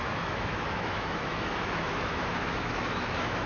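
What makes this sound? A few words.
myna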